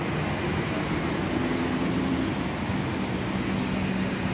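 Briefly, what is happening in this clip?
Steady road traffic: cars and other motor vehicles running past, an even wash of tyre and engine noise with a low engine hum.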